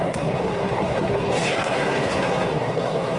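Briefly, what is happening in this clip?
A pair of EMD MP15 diesel switcher locomotives running past at low speed, their engines slowly fading as they move away.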